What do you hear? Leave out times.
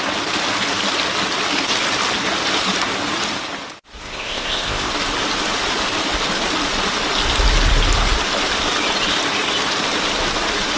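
Chili curry sizzling and bubbling in a pan.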